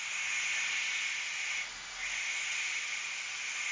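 CNC milling machine thread milling an acrylic block: the spindle and the air blast at the cutter make a steady hiss, which dips briefly about two seconds in.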